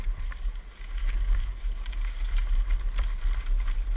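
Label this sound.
mountainboard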